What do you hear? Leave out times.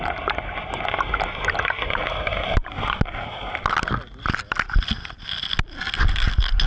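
GoPro Hero 3 in its waterproof housing being hauled up through an ice-fishing hole.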